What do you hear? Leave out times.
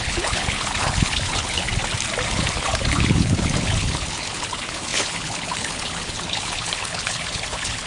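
Water from a rock fountain trickling and splashing steadily into a stone pool.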